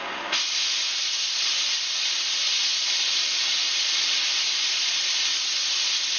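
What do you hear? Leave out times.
Oxy-acetylene cutting torch cutting through a metal fence post.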